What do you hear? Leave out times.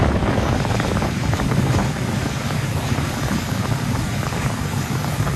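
Passenger train running along the track.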